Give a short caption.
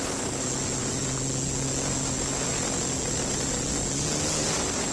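3DR hexacopter's six electric motors and propellers running in flight, heard close up. The drone's pitch wavers and steps up and down as the motor speeds change, with a steady high whine above it.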